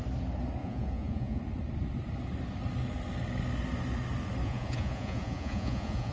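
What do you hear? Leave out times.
2019 Wacker Neuson EZ26 mini excavator's diesel engine running steadily while the boom, arm and bucket are worked.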